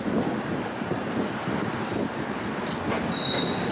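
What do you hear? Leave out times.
Tram running along its rails, heard from on board: a steady rumble of wheels on track.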